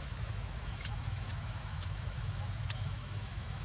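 Outdoor ambience: a steady low rumble under a constant high-pitched insect whine, with about five short sharp clicks between one and three seconds in, the loudest about a second in.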